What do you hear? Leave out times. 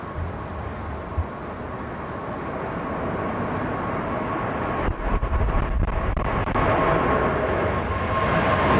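Boeing 777's twin turbofan engines at take-off thrust as the jet climbs out overhead: a rumble that grows steadily louder.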